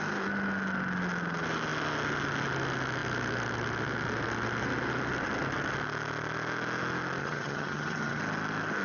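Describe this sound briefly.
Aprilia RSV1000 Factory's 60-degree V-twin running under way.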